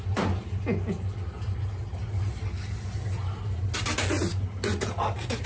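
A man blowing through a steam boiler's pressuretrol pigtail (siphon loop) to check that it is clear, in a few short breathy bursts, the longest about three and a half seconds in, over a steady low hum.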